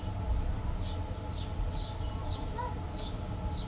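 Small songbirds chirping in short, quick calls, a few each second, over a steady low rumble.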